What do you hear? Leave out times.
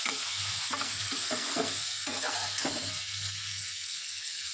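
Soya chunks and vegetable masala sizzling in oil in a wok, with a metal slotted spoon scraping and clinking against the pan as they are stirred.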